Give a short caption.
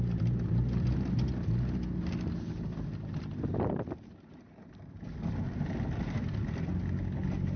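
A Hyundai car driving, heard from inside the cabin: engine running with road and wind noise, the engine note rising and falling.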